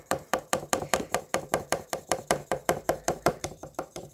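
Green dry-erase marker tapping and scratching against a whiteboard in quick zigzag strokes, about six short strokes a second, while grass is drawn.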